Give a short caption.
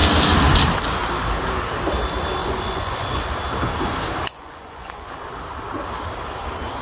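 Steady high-pitched drone of insects over a background hiss.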